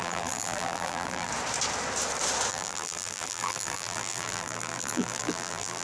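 Dogs playing with a puppy on gravel: paws scuffing and crunching on the stones as they scramble, with a few short dog whimpers in the middle.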